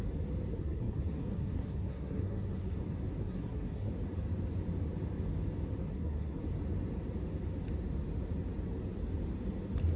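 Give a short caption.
Jet airliner landing, heard inside the cabin: a steady rumble of engines and airflow.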